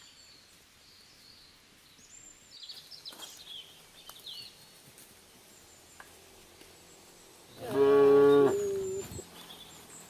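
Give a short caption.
Cattle mooing.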